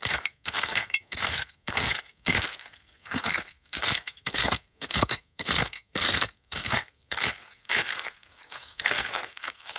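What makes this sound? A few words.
hand trowel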